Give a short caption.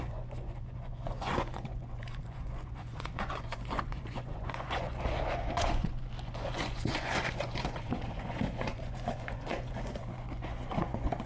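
Small cardboard mystery box being handled and opened: scattered rustles, scrapes and small clicks of the card flaps and packaging, with a few brief tearing or crinkling bursts.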